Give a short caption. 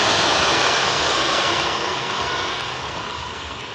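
Steam-hauled train running past.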